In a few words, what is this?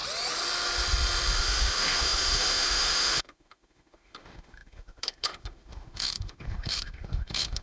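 power drill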